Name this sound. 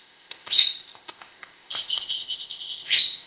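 budgerigar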